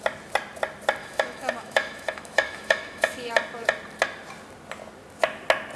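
Chef's knife chopping garlic on a plastic cutting board: a steady run of sharp knocks about three a second, a pause of about a second, then faster chopping near the end.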